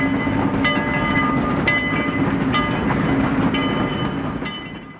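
Train running on rails, a steady hum with a sharp, ringing clack about once a second; it fades out and stops near the end.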